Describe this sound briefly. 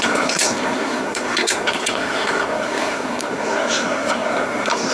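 Hand ratchet with a long extension working the oil pan bolts loose on a VR6 engine: scattered sharp metallic clicks and ticks of the ratchet and tool on metal.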